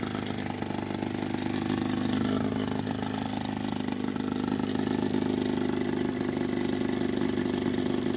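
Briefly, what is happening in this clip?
1980 Evinrude 15 hp two-cylinder two-stroke outboard motor running steadily, still warming up after a cold start. It runs out of the water, cooled by a garden hose on flush muffs over the lower unit's water intake.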